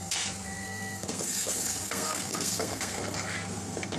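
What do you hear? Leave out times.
A metal spoon stirring and scraping against a metal pan as curry base gravy cooks, sizzling and coming to a bubble, with many short clicks of spoon on pan.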